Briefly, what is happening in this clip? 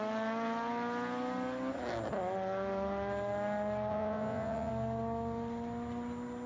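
Acura RSX's four-cylinder engine pulling hard through the gears.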